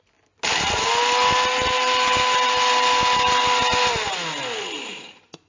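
Electric mixer grinder grinding roasted whole spices in its stainless steel jar. The motor starts abruptly about half a second in and runs with a loud, steady whine over the rattle of spices hitting the jar for about three and a half seconds, then is switched off and winds down with a falling whine.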